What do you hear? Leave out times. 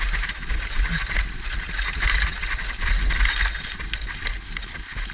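Mountain bike rolling downhill over a rocky, gravelly trail: steady tyre crunch and rattling of the bike, with a low rumble underneath and scattered sharp knocks, a few louder ones standing out.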